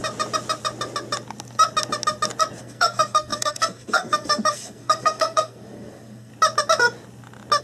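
Rubber chicken dog toy squeaking in quick runs of short squeaks, about ten a second, in several bursts with short pauses between them.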